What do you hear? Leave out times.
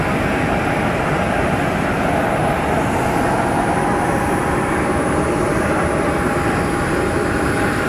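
Jet airliner turbine running: a steady, loud rushing noise with a constant whine held over it.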